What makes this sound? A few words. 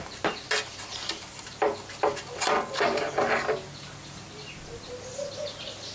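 metal parts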